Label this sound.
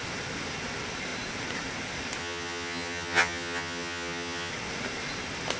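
battery cells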